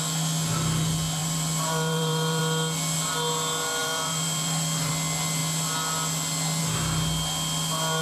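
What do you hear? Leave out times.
Syil X7 CNC milling machine cutting aluminium under flood coolant.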